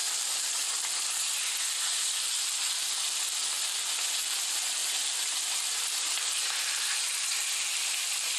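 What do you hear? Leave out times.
Skin-on chicken thighs sizzling steadily as they fry in a hot stainless steel skillet.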